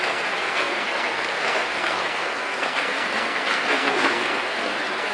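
Shallow stream water running steadily through a narrow rock gorge, an even, constant rush of water.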